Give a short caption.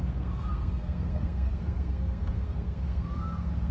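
Passenger train rolling slowly away from a station, a steady low rumble of the train running on the rails.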